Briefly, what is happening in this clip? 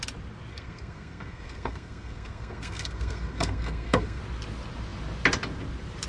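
Hand ratchet with a Torx T30 bit turning a battery terminal bolt. It starts with a few separate metal clinks.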